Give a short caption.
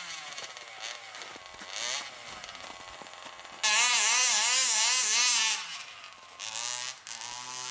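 Small two-stroke 27cc gas engine of a large-scale RC truck revving up and down while driving.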